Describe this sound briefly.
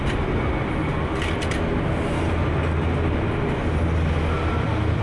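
Steady rumble of factory machinery with a low hum, and a few short knocks.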